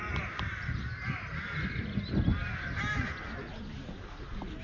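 Crows cawing, several short calls about a second apart in the first three seconds or so.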